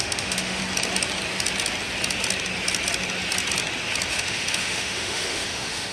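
Model train running on layout track: a rapid, uneven clicking of wheels over the rails, with a steady hum through the first half or so.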